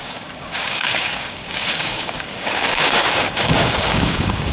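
Skis scraping and hissing on hard-packed snow through a run of slalom turns, about one turn a second, with two sharp clacks, the second louder, as the skier knocks the slalom gate poles. A low rumble joins near the end.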